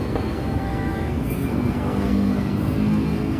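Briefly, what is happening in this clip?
Steady low rumble of restaurant room noise, with a few faint thin tones over it.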